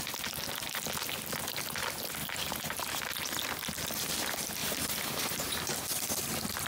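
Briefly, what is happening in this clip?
Kittens chewing and eating from a shared bowl: faint, quick, irregular crunching clicks.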